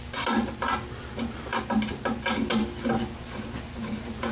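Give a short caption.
Small screwdriver tightening the screws of a 3D printer's parallel-light module, giving scattered small clicks and ticks at irregular intervals.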